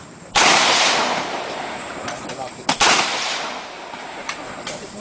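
Two single shots from an AR-15-style carbine, about two and a half seconds apart, each followed by a long echoing tail.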